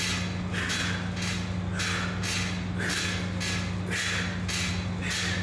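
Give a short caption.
A man breathing hard and fast through hanging knee raises.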